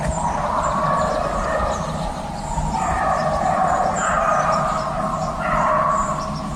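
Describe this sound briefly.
Beagles baying in the distance as they run a rabbit.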